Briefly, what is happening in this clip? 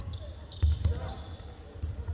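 Basketball dribbled on a hardwood court, with repeated low thumps, mixed with players' voices in a large, echoing hall.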